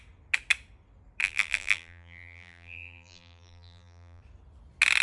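Wooden select-fire rubber band gun's release mechanism clicking sharply as it fires: two pairs of single shots, then a quick run of four. Near the end comes a louder, fast continuous rattle as it fires full-auto. Birds chirp faintly in between.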